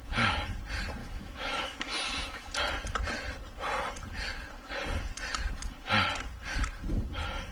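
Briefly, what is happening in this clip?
Mountain biker breathing hard under race effort.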